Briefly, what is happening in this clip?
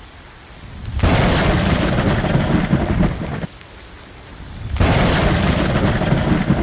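Thunderstorm.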